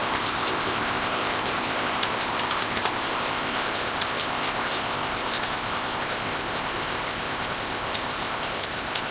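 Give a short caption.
Steady rain-like hiss with scattered faint ticks.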